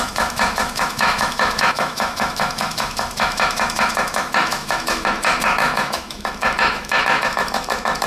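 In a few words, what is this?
knife chopping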